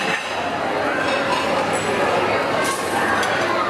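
Crowded restaurant dining room: many overlapping voices chattering, with dishes and cutlery clinking now and then.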